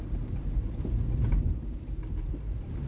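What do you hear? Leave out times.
A car driving on a rain-soaked road, heard from inside the cabin: a steady low rumble of road and engine noise.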